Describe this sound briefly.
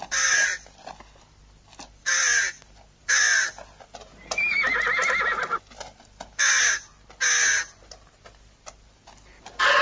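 Crows cawing.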